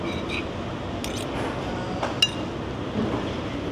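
Tableware clinking: about five light, separate clinks of cutlery against a plate, the sharpest about two and a half seconds in.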